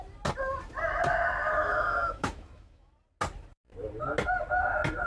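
Machete chopping a wooden stick, seven sharp strikes about a second apart. A rooster crows twice in the background, once about half a second in and again near the end.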